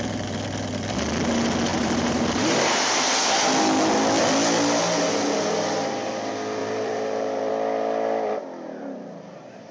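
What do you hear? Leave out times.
Two Fox-body Mustang drag cars idling at the starting line, revved in short bursts while staging.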